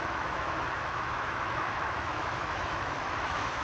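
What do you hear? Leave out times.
ČD class 749 diesel-hydraulic locomotive approaching on the line with a steady rumble.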